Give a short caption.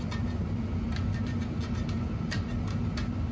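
Tennis racquet string being woven by hand through the strung bed, with scattered light ticks and clicks as the string rubs and snaps over the other strings, over a steady low hum.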